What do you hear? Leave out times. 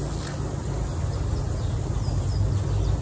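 A steady low rumble.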